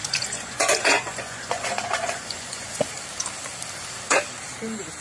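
Scattered clinks and crunches of people eating murukku from steel plates and tumblers, with one sharp clink about four seconds in.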